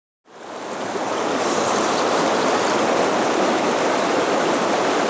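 Rushing water of a shallow, fast-flowing river running over stones, a steady rush that fades in from silence about half a second in.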